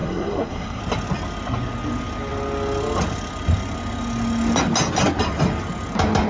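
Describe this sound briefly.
Hydraulic breakers on large crawler excavators hammering rock in runs of rapid, evenly spaced blows, over the machines' running diesel engines.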